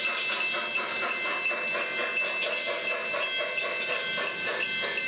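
Lionel O-gauge model passenger cars rolling over three-rail track, with a steady run of clicks from the wheels over the rail joints and a steady high whine over the rolling noise.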